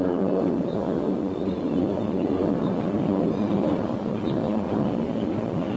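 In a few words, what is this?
voice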